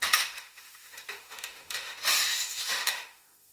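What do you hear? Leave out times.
An LED tube light's driver board being slid out of the tube's housing by hand. There is a short scrape.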